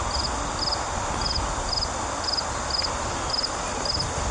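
An insect chirping in a steady rhythm, about two short high chirps a second, each a quick train of pulses, over a low rumble of wind.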